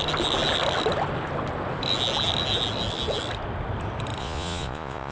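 River water flowing and lapping close to the microphone in a steady wash.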